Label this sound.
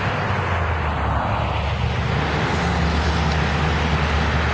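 bus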